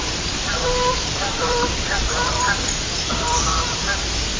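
Amazon parrots calling: a scattered string of short, pitched squawks and chatter notes, each a fraction of a second long.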